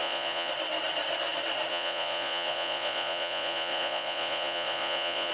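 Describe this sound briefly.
Mini lathe running, its motor and gears whining steadily as a boring bar cuts inside a cast iron cylinder sleeve.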